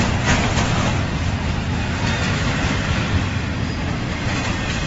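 Norfolk Southern intermodal freight train rolling past: a steady low rumble of wheels on rail, with a few faint clicks about half a second in.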